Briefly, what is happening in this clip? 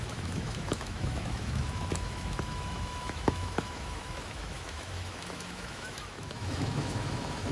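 Steady rain on leaves and roofs.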